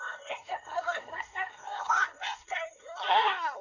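A child's voice chattering in a play voice, the words not clear, with one long high-pitched squeal that rises and falls near the end.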